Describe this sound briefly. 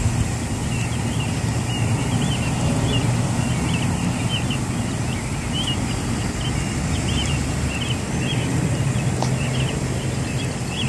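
Outdoor evening ambience.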